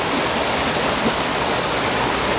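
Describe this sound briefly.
Shallow rocky creek running over stones: a steady rush of water, with a few faint scattered ticks.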